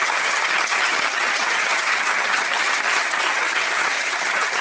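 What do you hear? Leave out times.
Audience applauding steadily.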